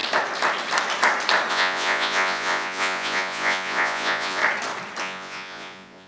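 Audience applauding: many hands clapping together, starting at once and dying away after about five seconds.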